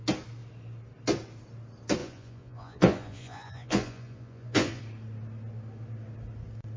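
Six sharp bangs, a little under a second apart, of a long-handled tool striking a parked sports car, over a steady low hum.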